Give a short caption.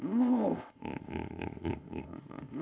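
Hippopotamus calling.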